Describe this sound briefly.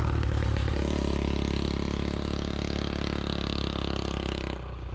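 Straight-piped two-stroke Suzuki engine running under throttle.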